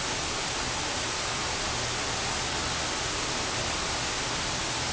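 A steady, even hiss with no distinct events in it.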